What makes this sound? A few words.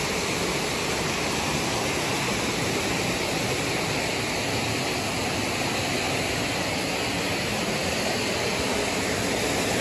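river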